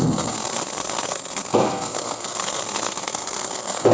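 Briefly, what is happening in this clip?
Sunshine-brand 12-shot sky shot firework cake firing.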